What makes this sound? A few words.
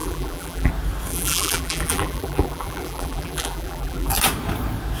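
trading card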